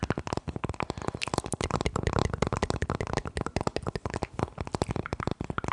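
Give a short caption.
Long fingernails scratching and tapping over the thick, textured paint of a painted block held close to the microphone, in a dense run of rapid irregular scratchy clicks.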